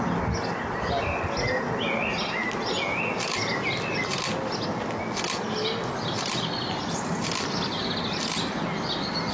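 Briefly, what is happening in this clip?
Birds chirping over steady outdoor background noise.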